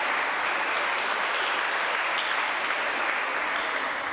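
Audience clapping steadily after a graduate's name is called, tapering off near the end.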